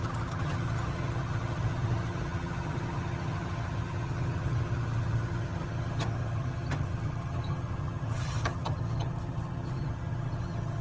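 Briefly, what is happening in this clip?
Ditch Witch RT70 trencher's diesel engine idling steadily.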